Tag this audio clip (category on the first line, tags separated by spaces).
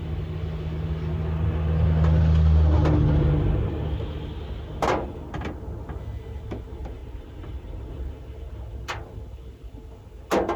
Soundscapes > Urban
belgium car car-interior car-roof cars-passing dripping drips drops falling field-recording iphone-13-mini metal metallic rain raindrops raining rooftop steel traffic water